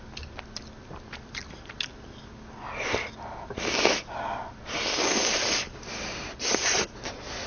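Close-miked eating of buldak stir-fried ramen noodles: a few faint mouth and chopstick clicks, then from about two and a half seconds in several noisy slurps as noodles are sucked in, with chewing between them.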